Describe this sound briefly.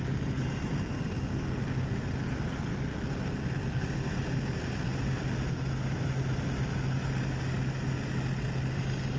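Single-engine propeller plane droning steadily, heard from inside the cabin with rushing air.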